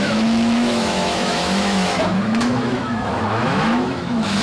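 Several small demolition-derby car engines revving hard, their pitch climbing and falling again and again as the cars push against each other, with wheels spinning on the dirt. A single sharp bang of a car hitting another about two and a half seconds in.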